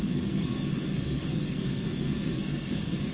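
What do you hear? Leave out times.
Hand hammer striking a red-hot steel blade on an anvil.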